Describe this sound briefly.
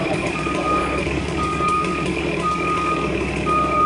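Excavator's backup alarm beeping.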